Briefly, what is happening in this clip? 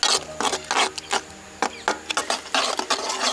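Metal spoon stirring and scraping a sizzling tomato-chili sauce in an iron pot, with clinks and scrapes of the spoon against the pot over a steady sizzle.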